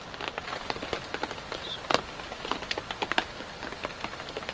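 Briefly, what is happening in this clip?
Rain falling on the tarp shelter overhead: irregular sharp drops over a steady hiss of rain.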